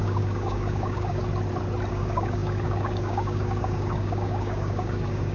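Aquarium water trickling and bubbling steadily, as from the tank's circulating water, over a low steady hum.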